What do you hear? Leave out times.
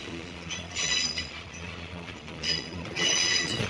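Train wheel flanges rubbing against the rails, squealing and creaking in several separate bursts as the train leaves the station. Under the squeals runs the rumble and clatter of the carriage rolling over the track, heard from aboard the train.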